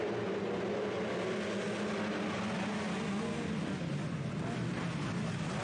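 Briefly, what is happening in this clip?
A pack of motocross dirt bikes racing together, many engines revving over one another.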